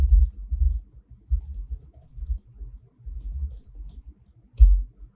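Computer keyboard typing: a run of irregular keystroke clicks and soft low thuds as a terminal command is entered, with one louder thud near the end.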